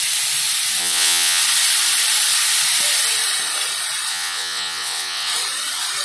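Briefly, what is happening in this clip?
Freshly grated carrot sizzling in hot ghee in a kadai.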